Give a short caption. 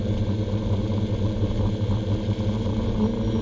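Multirotor drone's electric motors and propellers humming steadily, heard through the camera mounted on the aircraft.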